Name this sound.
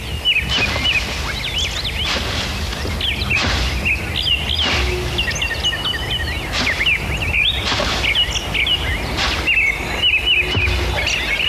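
machete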